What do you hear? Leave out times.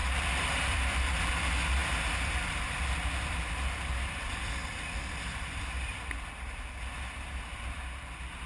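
Riding wind rushing over the microphone on a moving Kawasaki KLR 650 dual-sport, with the bike's single-cylinder engine running underneath.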